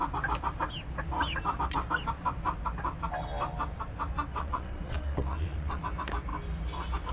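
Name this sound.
chicken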